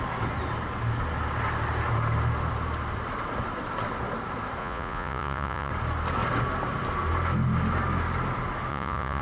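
Three Yamaha 250 hp outboard motors running at low manoeuvring speed, a steady low rumble, with one brief louder swell about seven and a half seconds in.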